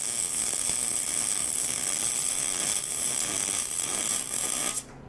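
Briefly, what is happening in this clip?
Arc welding on steel, the welding arc running steadily while laying a weld bead on a steel truck-bed gusset.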